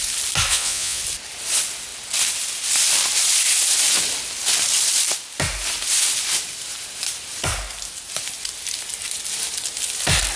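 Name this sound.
axe chopping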